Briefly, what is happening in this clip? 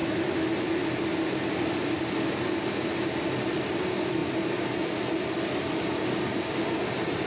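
Bombardier CRJ-200's twin rear-mounted GE CF34 turbofans idling with a steady high whine.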